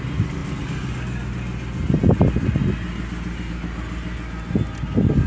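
A car's engine running with a steady low hum, heard from inside the cabin. Two short bursts of rumbling bumps, about two and five seconds in, stand out over it.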